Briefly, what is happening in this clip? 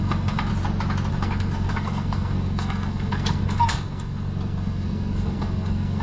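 Toyota Tacoma pickup idling steadily as a boat trailer is hitched to it, with sharp metal clinks from the trailer coupler and safety chains scattered through.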